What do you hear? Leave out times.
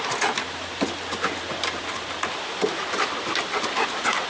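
Dog's claws clicking on wooden deck boards as it walks.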